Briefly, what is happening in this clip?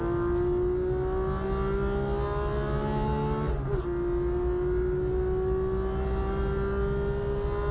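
Porsche 911 flat-six engine heard from inside the cabin on track.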